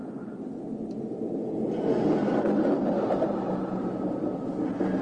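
Steady vehicle rumble on a police car's dashcam audio, growing louder about one and a half seconds in and easing off again.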